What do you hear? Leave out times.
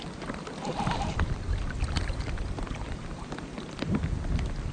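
Wind buffeting the microphone with a low, uneven rumble, over small waves lapping against a rocky bank, with a few faint scattered clicks.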